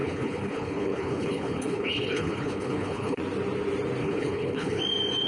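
A steady low hum runs throughout, with two high, thin whines over it: a short one about one and a half seconds in and a longer, louder one near the end.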